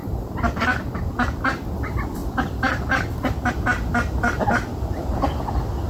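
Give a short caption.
Adult ducks quacking.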